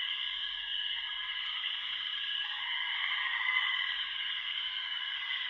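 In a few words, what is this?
sound design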